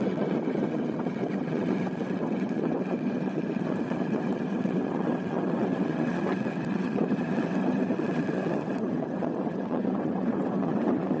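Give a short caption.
Steady engine and road noise of a motorcycle being ridden along the road.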